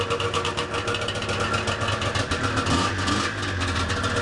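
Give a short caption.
1989 Arctic Cat El Tigre 440 snowmobile's two-stroke engine running steadily at idle in a garage.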